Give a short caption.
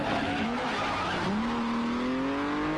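Car engines revving up and down hard with tyre squeal, on an old film's car-chase soundtrack. Several abrupt edits cut between shots.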